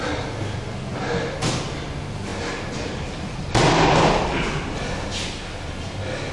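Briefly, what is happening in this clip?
20-pound medicine ball (wall ball) knocking against a plywood wall on a couple of throws.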